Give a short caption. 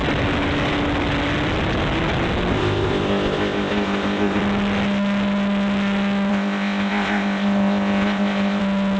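Electric motor and propeller of a Carbon-Z Yak 54 RC aerobatic plane, heard from its onboard camera as a whine over heavy wind rush on the microphone. The pitch climbs in steps, holds steady.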